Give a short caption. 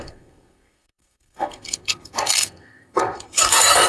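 Metal cookware being handled.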